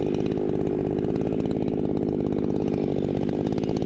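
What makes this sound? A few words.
chainsaw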